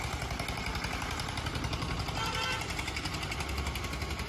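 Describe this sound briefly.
Diesel farm tractor running as it pulls a trailer, its engine making a rapid, even thudding pulse.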